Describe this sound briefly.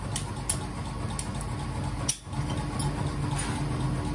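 Steady hum of workshop machinery running.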